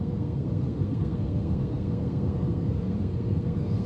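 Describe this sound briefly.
Jet airliner cabin noise on the approach to landing, flaps extended.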